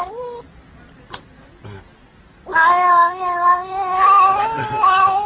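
Black-and-white tuxedo cat meowing: the end of one call right at the start, then after a pause a single long meow lasting about three seconds.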